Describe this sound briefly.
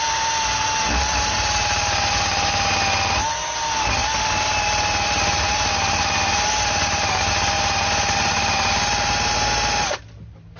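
Power drill spinning a wire wheel brush against a cast copper ingot: a steady motor whine with scratchy brushing, cleaning the ingot's surface.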